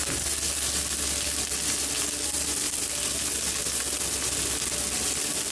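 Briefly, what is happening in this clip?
Sliced onions, garlic and other aromatics sizzling in hot oil in a nonstick frying pan, with scattered light clicks of tongs stirring them against the pan.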